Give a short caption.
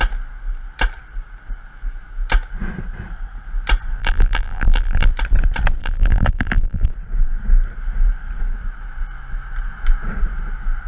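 Paintball marker firing: three spaced single shots.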